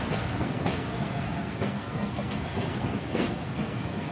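Pakistan Railways Khyber Mail passenger train rolling over rail joints and points as it pulls into a station, heard from aboard the coach. A steady running rumble is broken by sharp wheel clacks about once a second.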